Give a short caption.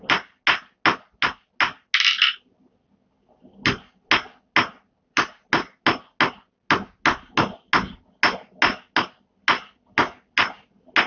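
Blacksmith's hammer striking a hot steel bar on a steel anvil.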